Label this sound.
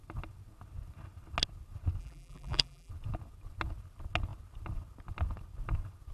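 footsteps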